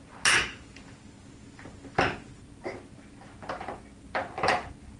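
Sharp knocks of a baby banging on a plastic high-chair tray. A loud knock about half a second in, another near two seconds, then a run of lighter taps and knocks near the end.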